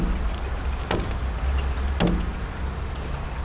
Piatkowo District, Poznan
melting snow dripping on plastic roof